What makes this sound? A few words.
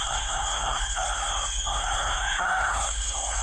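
frog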